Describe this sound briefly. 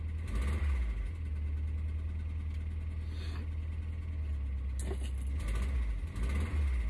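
1979 VW T2 campervan's air-cooled flat-four engine idling just after starting first time following months off the road, heard from the cab.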